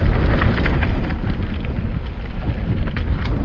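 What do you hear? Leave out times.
Mountain bike rolling fast down a dirt forest trail: tyres crunching and crackling over dirt and leaf litter and the bike rattling over bumps, with a constant rumble of wind on the microphone.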